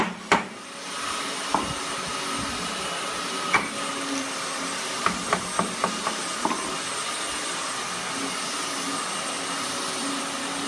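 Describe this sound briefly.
A hammer driving nails into a hardwood door frame.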